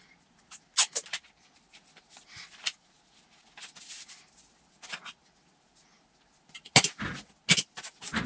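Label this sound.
paper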